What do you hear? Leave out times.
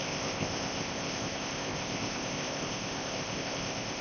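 Steady din of screw-making machines running in a factory: a dense, even hiss with a strong high band, with no separate strokes standing out.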